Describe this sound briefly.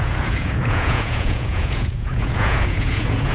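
Wind buffeting a skier's camera microphone at speed, with skis scraping over firm, hard-packed snow.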